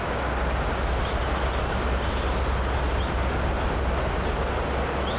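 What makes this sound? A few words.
outdoor ambience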